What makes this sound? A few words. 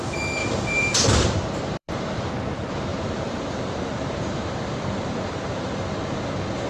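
train doors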